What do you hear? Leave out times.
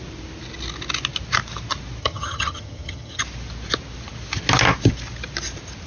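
Scissors snipping cardstock in a few quiet, separate cuts.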